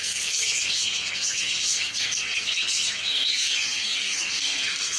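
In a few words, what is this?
budgerigar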